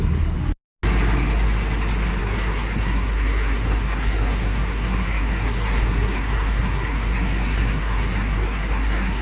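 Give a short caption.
Belarus 920.3 tractor's four-cylinder diesel engine running steadily under load as it pulls a rotary hay rake, in several short clips joined with brief breaks of silence.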